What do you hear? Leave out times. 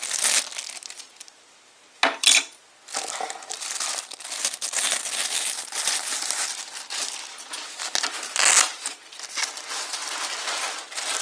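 Clear plastic packaging bags crinkling and rustling as they are handled and pulled open.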